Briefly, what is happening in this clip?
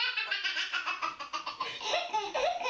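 Eleven-month-old baby laughing hysterically in long peals of fast, repeated belly laughs.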